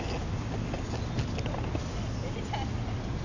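Outdoor city ambience: a steady low rumble of road traffic, with a brief burst of sharp clicks or clatter just after the start.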